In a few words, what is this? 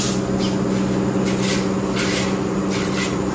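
brush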